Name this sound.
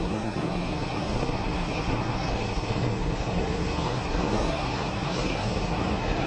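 jet engine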